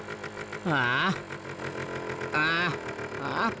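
Chainsaw idling steadily, with a man's two short questioning hums over it, the first dipping and rising in pitch.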